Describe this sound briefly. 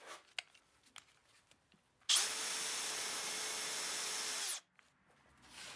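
Electric hand drill with a twist bit boring a hole into a small wooden block held in a vise.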